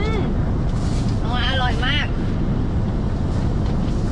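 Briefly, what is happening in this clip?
Steady low rumble of a car's engine and road noise heard inside the cabin, with short bits of voice over it.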